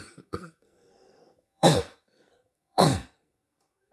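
Two loud coughs about a second apart, after two shorter, softer coughing or throat-clearing sounds right at the start.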